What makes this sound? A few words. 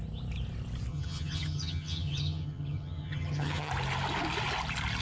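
water splashing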